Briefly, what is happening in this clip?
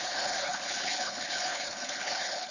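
Hand ice auger, a new 130 mm Tonar Barnaul, cranked steadily through the ice, its blades cutting with a continuous grinding scrape.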